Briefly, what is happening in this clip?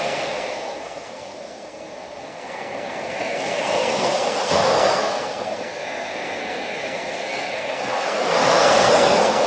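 Small waves breaking and washing up a sandy beach.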